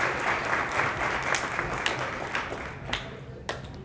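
Audience applauding, the clapping thinning out after about two seconds to a few scattered last claps.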